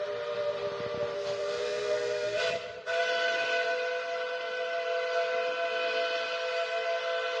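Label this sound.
steam whistle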